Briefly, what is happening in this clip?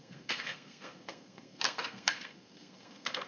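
A paper envelope rustling and scraping on the floor in a series of short bursts as a Shih Tzu pounces on it and paws at it.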